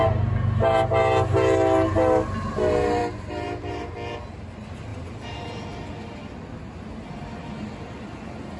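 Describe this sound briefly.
Diesel freight locomotive air horn sounding a several-note chord, in long and short blasts, over the rumble of the passing train.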